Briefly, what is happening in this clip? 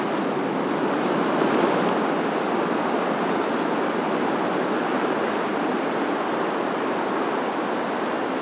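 River rapids rushing steadily.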